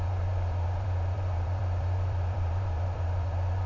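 Steady low hum with a faint even hiss, the room tone of the recording, without distinct scissor snips.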